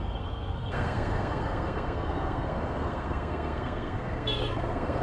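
Motorcycle engine idling with passing road traffic, a steady low rumble under a hiss that grows louder about a second in. About four and a half seconds in comes a brief high-pitched beep.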